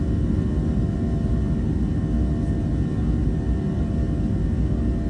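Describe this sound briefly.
Steady, loud cabin noise of an aircraft in flight: a deep engine rumble with several steady tones running over it.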